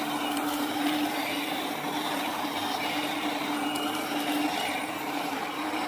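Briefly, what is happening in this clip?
Sonifer single-speed hand blender running immersed in thin rice porridge, a steady motor whir with a low hum, puréeing the porridge smooth.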